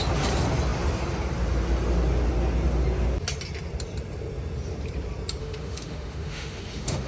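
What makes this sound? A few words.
tandoor skewers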